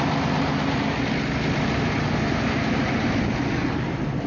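Inboard engine of a wooden motor boat running steadily at a constant low hum.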